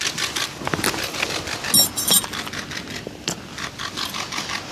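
Scattered sharp clicks and light rustling of people moving in a room, with two loud sharp clicks close together about two seconds in.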